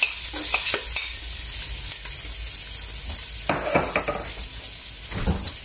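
Chopped garlic dropped into hot oil in a stainless steel pot, starting to sizzle suddenly and then frying steadily, easing off slightly. A few short knocks and scrapes of the plate and utensil against the pot.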